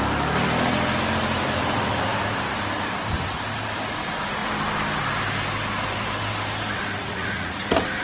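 Automated side-loader garbage truck with its engine revved up to drive the hydraulic arm as it lifts and dumps a trash cart. There is a short knock about three seconds in, and loud plastic clatters near the end as the empty cart is set back down on the curb.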